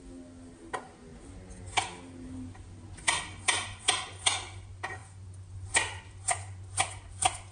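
Kitchen knife cutting a carrot on a wooden cutting board: a series of short, sharp knocks as the blade meets the board, about one a second at first, then quicker, about two a second, from about two and a half seconds in. A faint steady low hum runs underneath.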